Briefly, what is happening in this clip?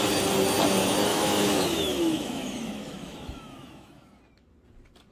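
Hoover WindTunnel upright vacuum cleaner running with its brush roll spinning on carpet.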